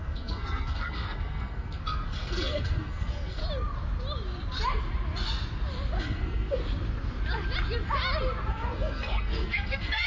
monheim, weddinger strasse, city spielplatz
nachmittags kinderstimmen am spielplatz
soundmap nrw:
social ambiences, topographic fieldrecordings